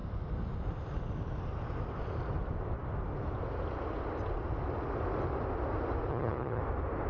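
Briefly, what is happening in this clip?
Boeing 777F's two GE90 engines in reverse thrust on the landing rollout: a loud, steady roar over a deep rumble.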